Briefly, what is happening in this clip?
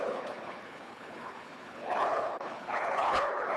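Dogs barking and yipping during rough play. The calls come in several bursts.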